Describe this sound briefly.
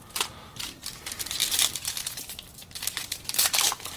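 Foil wrapper of a trading-card pack crackling and crinkling as it is handled and torn open by hand.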